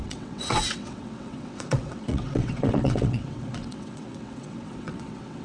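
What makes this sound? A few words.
cordless drill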